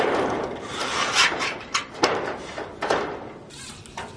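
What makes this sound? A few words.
knocks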